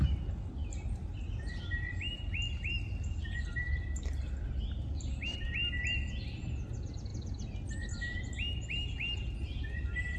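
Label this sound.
bird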